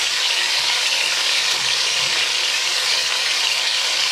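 Pieces of oxtail sizzling steadily as they brown in a hot stainless steel pot.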